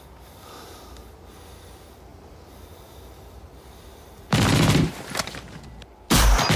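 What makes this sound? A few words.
gunshot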